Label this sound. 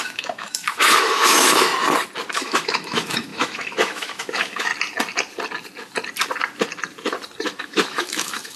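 eating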